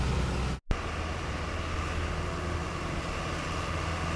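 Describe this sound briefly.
Truck engine running in three joined clips that cut abruptly.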